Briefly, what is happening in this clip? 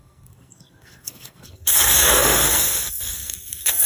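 Water poured onto a freshly cast metal hammer still hot in its sand mould, hissing and sizzling loudly as it flashes to steam.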